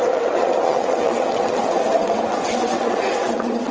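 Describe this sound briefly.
JR E231-series electric train running.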